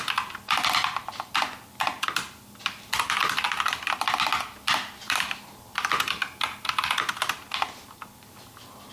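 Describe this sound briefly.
Typing on a full-size Keychron mechanical keyboard.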